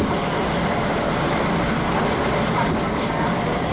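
MTR K-Train (Hyundai Rotem electric multiple unit) running between stations, heard from inside the car: a steady, even rumble of wheels on rail and running noise.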